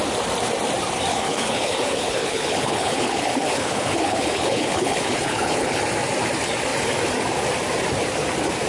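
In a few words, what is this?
stream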